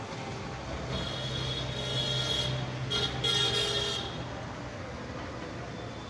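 Road traffic noise with a vehicle horn honking: one long honk about a second in, then a shorter one about three seconds in.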